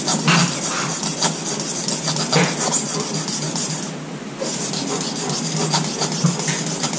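Steel utility blade in a folding holder being stroked on the fine side of a Norton Crystolon sharpening stone, a quick run of scraping strokes that pauses briefly about three and a half seconds in. It is the second side being ground to push the burr over to the other side of the edge.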